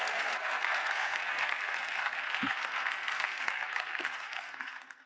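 Conference audience applauding after a talk. The clapping fades out about five seconds in.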